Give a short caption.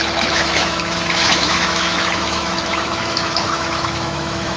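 Swimming-pool water splashing and lapping at the tiled edge and overflow gutter.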